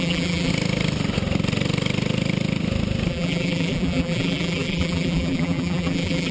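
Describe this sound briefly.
Racing kart engine running at speed throughout a lap, heard from on board, its revs rising and falling through the corners.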